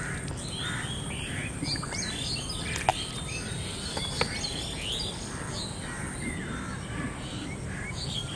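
Small birds chirping in many quick, overlapping calls over a steady low outdoor noise, with two sharp clicks, the first a little over two and a half seconds in and the second about a second and a half later.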